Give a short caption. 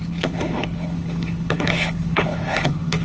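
Hard plastic tint card working window film against a car's rear glass: short, scattered scrapes and clicks as it is pushed and tapped along the edge, over a steady low hum.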